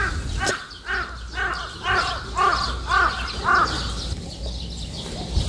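A crow cawing, a run of about eight caws at roughly two a second that stops about three and a half seconds in.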